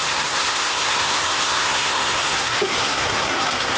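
Steady sizzling hiss as hot water is poured into a pot of rice and orzo toasted in butter and oil, the water hitting the hot fat and grains.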